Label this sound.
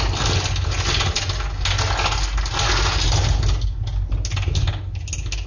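crackling noise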